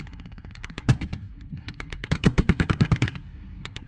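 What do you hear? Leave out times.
Machine guns firing blanks in repeated bursts of rapid shots, with short pauses between bursts, over the steady low drone of tank engines.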